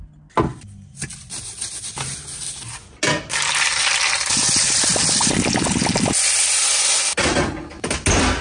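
Whole chicken lowered into hot fat in a Dutch oven, sizzling loudly and evenly with crackles for about four seconds, starting suddenly about a third of the way in. Near the end, two sharp knocks of the heavy pot going onto the oven rack.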